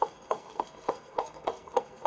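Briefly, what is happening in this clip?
A metal utensil beating thick tempura-flour batter in a ceramic bowl.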